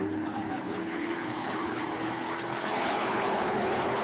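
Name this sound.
race truck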